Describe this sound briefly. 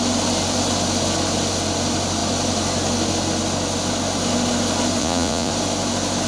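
Tractor-driven wheat thresher running steadily under load as bundles of wheat are fed into it: one continuous mechanical drone of the threshing drum and blower together with the tractor engine.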